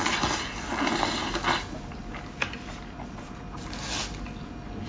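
A person slurping noodles and soup from a bowl in the first couple of seconds, then quieter chewing with small mouth clicks and a short breath out about four seconds in.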